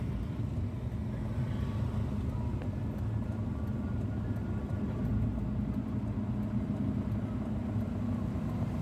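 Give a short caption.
Car engine and road noise heard from inside the cabin while driving: a steady low drone.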